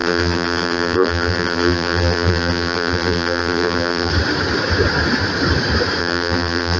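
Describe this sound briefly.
Steady rush of a waterfall pouring over a rock lip.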